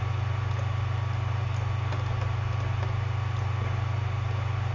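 Steady low electrical hum in the recording, with a few faint clicks.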